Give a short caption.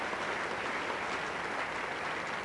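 Large cricket crowd applauding a batsman walking off after being dismissed.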